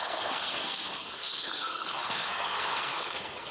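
Electric motors and drivetrains of two scale RC mud trucks whining at full throttle as they drive through wet mud, the pitch rising and falling as the throttle changes.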